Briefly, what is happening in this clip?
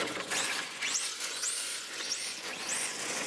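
Electric RC drift cars running: a steady motor whine.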